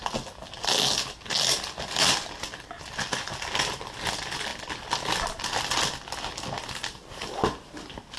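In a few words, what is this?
plastic wrap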